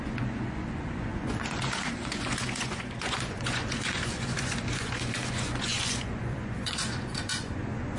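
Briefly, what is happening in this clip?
Paper snack bags rustling and crinkling while fried squid rings are shaken out of them onto a ceramic plate, with a few louder rustles.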